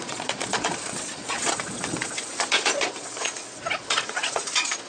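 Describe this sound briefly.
Hydraulic bottle jack pumped by hand, giving a run of irregular metallic clicks and knocks, as it presses down on a tyre's sidewall to break the bead from the rim.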